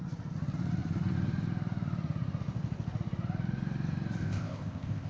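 Motorcycle engine running while riding along a rough street, its pitch rising and falling twice as the rider opens and eases the throttle.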